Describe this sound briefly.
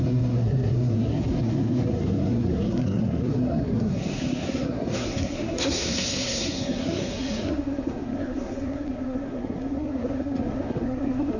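Inside the passenger car of a Roslagsbanan X10p electric train.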